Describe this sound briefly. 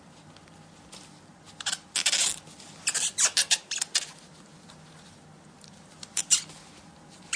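A Shiba Inu chewing and tearing at a fabric-covered ball toy: irregular snips and rips of cloth and threads under its teeth.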